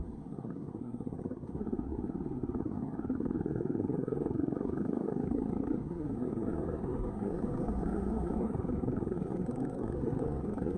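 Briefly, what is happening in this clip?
Motorcycle engine running steadily on the move.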